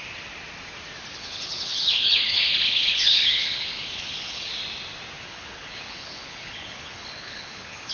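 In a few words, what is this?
songbird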